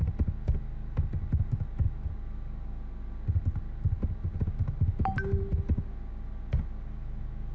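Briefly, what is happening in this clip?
Typing on a computer keyboard: two runs of quick keystrokes.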